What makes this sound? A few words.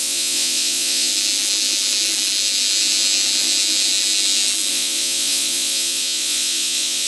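TIG welder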